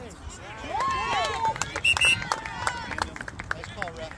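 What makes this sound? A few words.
children shouting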